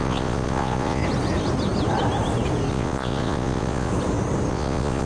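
A golf putter strikes the ball once with a sharp click about three seconds in, over steady outdoor course ambience with faint birdsong.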